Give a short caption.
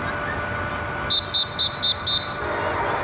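A high, clear signal tone.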